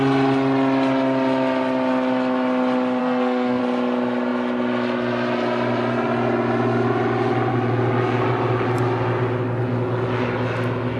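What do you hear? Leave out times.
Cessna 172 floatplane flying low past with its propeller engine droning steadily.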